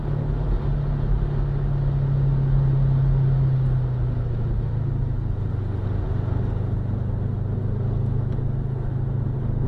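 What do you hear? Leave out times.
Subaru Impreza's flat-four boxer engine being driven hard on track, its note climbing again and again and dropping back at gear changes and lifts. A heavy low road and wind rumble runs underneath.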